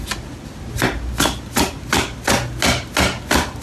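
A deck of tarot cards being shuffled by hand: one faint tap at first, then from about a second in a steady run of short crisp card slaps, about three a second.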